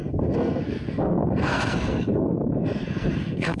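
Wind buffeting the camera's microphone: a loud, uneven low rumble with gusty swells in the hiss above it.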